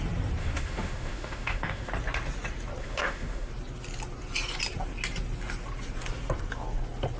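Glass microscope slides being swapped on the microscope stage: scattered small clicks and clinks of glass and metal, the sharpest about three seconds in, over a steady low hum.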